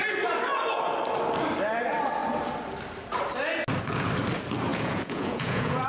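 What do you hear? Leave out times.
Basketball game in an echoing gym: a ball bouncing on the court floor and sneakers squeaking in brief high chirps, over continuous indistinct voices of players and onlookers.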